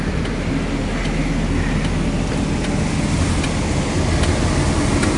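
A 1999 Ford Windstar's V6 engine idling, a steady low rumble heard from inside the van, with a few faint clicks over it.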